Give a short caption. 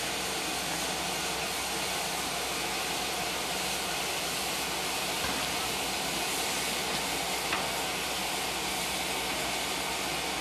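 Steam hissing steadily from a standing steam locomotive, most likely the Pacific 03 1010 at the head of its passenger train, with a faint steady hum underneath and a couple of small clicks.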